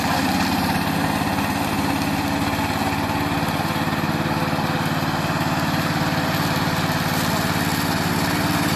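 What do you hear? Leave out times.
Gasoline engine of a tracked remote-control mower running steadily as the machine cuts through tall dry grass.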